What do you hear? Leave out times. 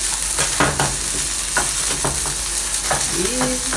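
Food frying in a pan with a steady sizzle, with scattered soft clicks and knocks from handling at the counter.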